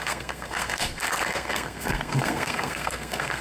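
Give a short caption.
Clear plastic zip-lock bag crinkling and rustling as fingers pull it open and handle it, with many small sharp crackles.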